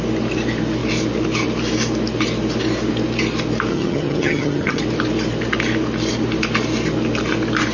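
Husky-type dog chewing a small piece of food: scattered short crunching clicks, over a steady low hum.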